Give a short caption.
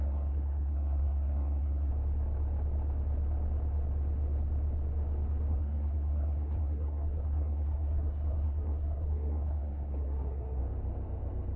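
Cessna 152's four-cylinder Lycoming engine and propeller running steadily, heard from inside the cockpit as a loud, deep drone.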